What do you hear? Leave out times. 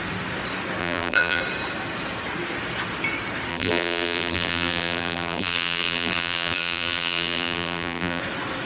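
A pair of 8 kg kettlebells knocking and clinking together through repeated two-arm jerks.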